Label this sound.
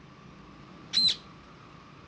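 parakeet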